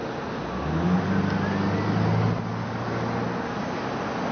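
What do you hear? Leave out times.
Road traffic.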